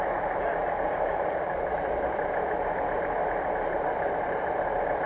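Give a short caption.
Off-road 4x4 engine idling steadily.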